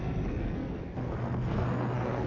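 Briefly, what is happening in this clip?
Onboard camera audio of a Multiplex TwinStar RC plane in flight: wind rushing over the airframe with the steady hum of its electric motors and propellers.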